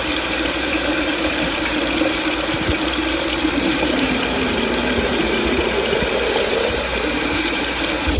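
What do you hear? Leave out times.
A stream of water splashing steadily into a sink basin.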